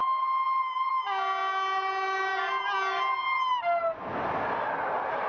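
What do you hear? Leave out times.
PKP Intercity EP09 electric locomotive sounding its multi-tone horn in two long blasts.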